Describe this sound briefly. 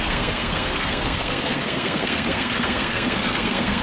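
Water jets of a carved stone fountain spouting and splashing steadily into its basin.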